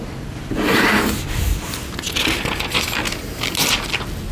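Soft crinkling and rustling of handled packaging in short bursts, with a few light clicks; the sharpest burst comes near the end.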